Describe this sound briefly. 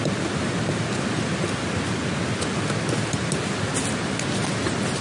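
Machete cutting at small stems and roots among dry leaf litter.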